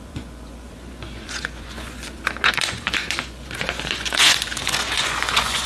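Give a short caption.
Thin plastic sheet crinkling as it is peeled off a slab of rolled-out cookie dough.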